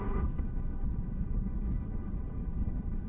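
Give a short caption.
A vehicle driving, with a steady rumble of engine and road noise.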